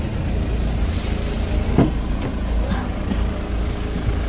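A Chevrolet Cobalt's rear door being pulled open, with one sharp latch clack about two seconds in, over a steady low rumble.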